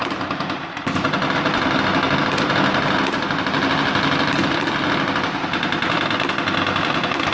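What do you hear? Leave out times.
Fireworks going off in a dense, continuous barrage of rapid pops and crackles, with sharper cracks scattered throughout.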